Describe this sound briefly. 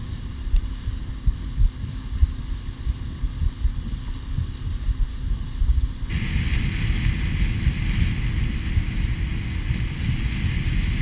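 Outboard motor of a small fishing boat running at speed, with a steady engine hum under heavy wind buffeting on the microphone and water rushing past.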